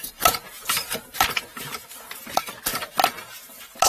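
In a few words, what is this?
power tool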